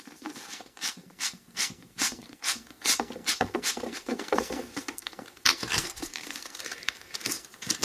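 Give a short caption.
Cardboard box being worked open by hand.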